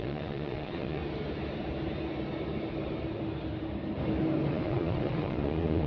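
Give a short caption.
Road noise from inside a vehicle cruising on an expressway: a steady engine drone under tyre rumble.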